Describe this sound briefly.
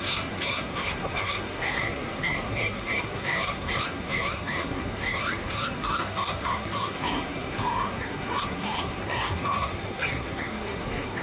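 Juvenile grey butcherbird begging from an adult.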